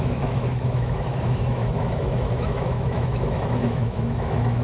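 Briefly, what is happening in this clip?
Combine harvester running steadily while cutting standing wheat, heard from inside the cab: a constant low drone of engine and threshing machinery with an even hum.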